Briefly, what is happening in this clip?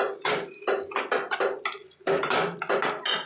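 Metal spoon scraping and knocking against a metal kadai as tomato puree is stirred into fried onion masala.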